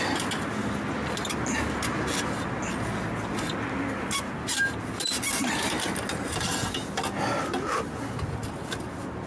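Irregular clicks, knocks and scrapes of a motorcycle exhaust pipe being worked by hand into its mount on the frame of a Yamaha XT600, with a few brief metallic rings about halfway through.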